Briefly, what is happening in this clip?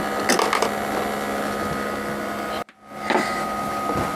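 Steady electric hum with a couple of fixed tones, typical of a tabletop air hockey table's small blower fan running. Sharp plastic clacks of mallets and a toy car knocking on the table break in.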